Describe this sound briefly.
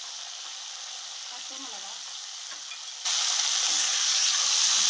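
Oil sizzling steadily as shallots and garlic fry in an iron kadai, with a metal ladle scraping and knocking against the pan as it stirs.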